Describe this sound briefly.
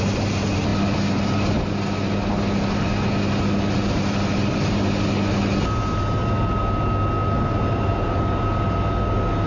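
UH-1Y Venom helicopter running close by.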